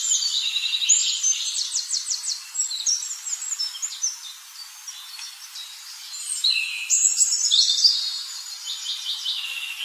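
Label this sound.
songbird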